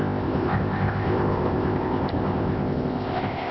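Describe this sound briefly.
Scania R620's V8 diesel engine running as the truck drives on the road, its note rising and falling again and again.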